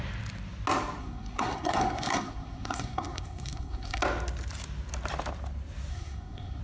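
Hard plastic knocks and clicks as a Philips HR2602 blender's jar is handled and set on its motor base, about five sharp ones in the first half, with light plastic-bag crinkling. The motor is not running.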